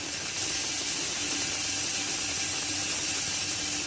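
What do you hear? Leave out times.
Maize crushing machine running steadily under load, crushing dried maize kernels into chicken feed: a constant mechanical hum under a dense grinding noise.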